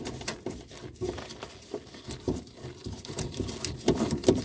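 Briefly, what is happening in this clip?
Irregular metallic clicks, scrapes and small knocks of a quarter-inch nut driver working screws against the sheet-metal inside a gas furnace.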